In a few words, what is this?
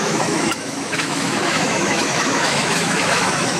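ambience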